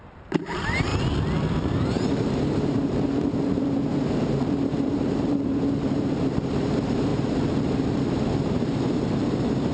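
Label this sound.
model airplane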